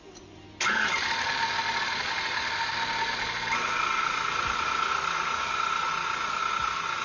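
KitchenAid Classic stand mixer switching on about half a second in and running steadily, its wire whisk beating a thick toothpaste-and-glue slime in a glass bowl. About three and a half seconds in, a steady whine in the motor noise comes through more strongly.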